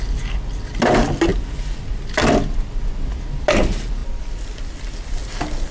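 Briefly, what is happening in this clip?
Split firewood logs being dropped into a steel wheelbarrow, about seven loud clunks at uneven intervals, each ringing briefly in the metal tub.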